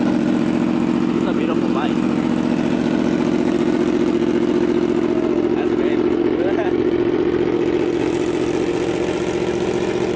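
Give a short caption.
A vehicle engine idling steadily at an even pitch.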